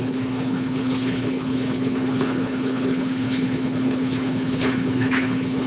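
Steady low hum of room background noise, like ventilation or electrical hum, with a few faint clicks and rustles scattered through it.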